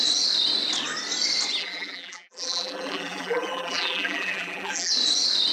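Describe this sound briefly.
Mixed forest birdsong: many birds chirping and calling at once.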